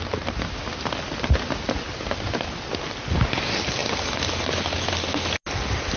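Rain falling, with many separate drops ticking on surfaces close by. A steadier hiss builds about halfway through, and the sound cuts out for an instant near the end.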